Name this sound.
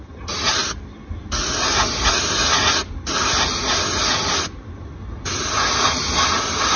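airbrush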